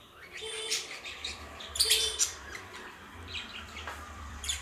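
Small caged parrots (peach-faced lovebirds and budgerigars) chirping in a few short bursts, over a low steady hum.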